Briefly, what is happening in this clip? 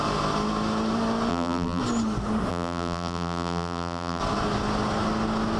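Toyota MR2 SW20 race car's turbocharged four-cylinder engine, fitted with a Garrett 3582 turbo, heard inside the cabin under full throttle.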